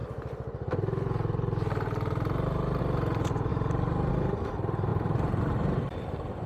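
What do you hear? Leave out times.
Motorcycle engine running with a quick, even pulsing beat.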